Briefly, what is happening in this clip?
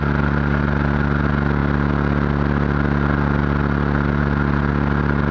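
Single-engine light aircraft's piston engine and propeller droning steadily in cruise flight, with wind rushing past a camera mounted under the wing.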